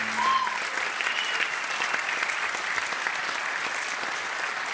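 Audience applauding with steady, dense clapping. A steady low hum stops about half a second in.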